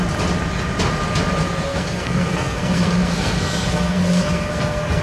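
METRANS class 386 electric locomotive rolling through the yard. Its wheels click irregularly over rail joints and points over a steady electric hum.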